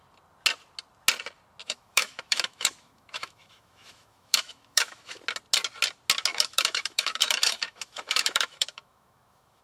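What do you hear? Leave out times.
Hard objects clacking together: scattered sharp clacks.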